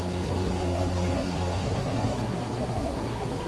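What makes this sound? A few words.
outdoor ambience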